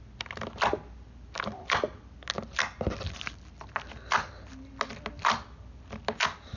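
Fingers poking a very sticky, jiggly slime, each press and pull-away giving a sharp sticky pop: about eight, roughly one a second.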